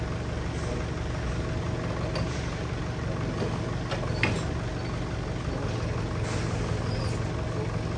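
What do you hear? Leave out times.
Forklift engine running steadily at idle.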